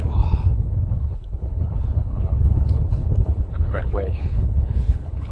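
Steady low rumble of wind buffeting the microphone over open water. A voice murmurs briefly twice, about half a second in and past the middle.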